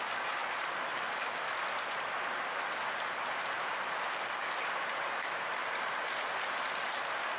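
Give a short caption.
Thin plastic bag crinkling and rustling as a camera lens is slid out of it by hand.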